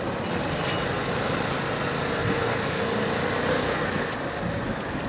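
The GoCar's 150cc scooter engine running steadily as the three-wheeler drives off, with a faint steady hum under the noise. The sound cuts off abruptly near the end.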